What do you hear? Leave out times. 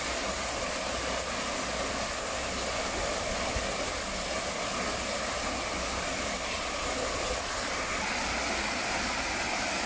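Steady rush of running water from a small waterfall pouring over a low stone wall into a pool, with the creek running over rocks.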